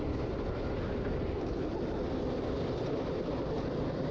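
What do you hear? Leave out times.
Electric dirt bike ridden along a dirt woodland trail: a steady rush of wind and tyre noise, with the motor's whine gliding up and down as the bike speeds up and slows.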